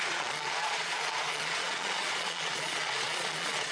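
Magic Bullet personal blender running steadily, blending a thick strawberry, ice and vanilla ice cream frappuccino mix; loud, with a low motor hum under the whirring.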